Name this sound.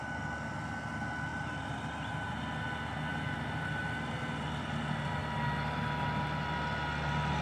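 tractor engine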